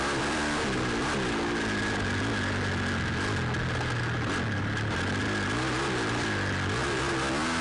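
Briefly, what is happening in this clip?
Small four-stroke off-road engine, new and in its running-in hours, revving up and down over and over as the vehicle rides a rough grassy track. It is loud throughout, with a steady high-pitched whine over it.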